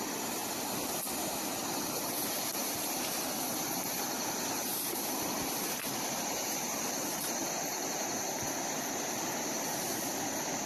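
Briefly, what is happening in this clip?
Shallow river water running over stones, a steady rushing, with a steady high insect drone throughout and a few brief clicks.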